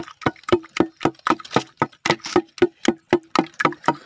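A wooden hand churner (mathu) pounding and mashing palmyra palm fruit (nungu) flesh in a metal pot. Its strokes give steady, wet knocks against the pot, about four a second.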